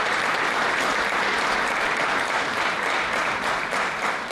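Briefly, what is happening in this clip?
Audience applauding.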